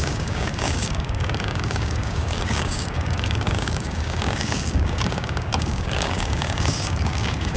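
Steady wind rumble buffeting the camera's microphone.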